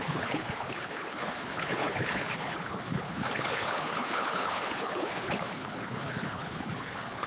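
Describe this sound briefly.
Small sea waves washing and lapping against shoreline boulders, with wind gusting on the microphone now and then.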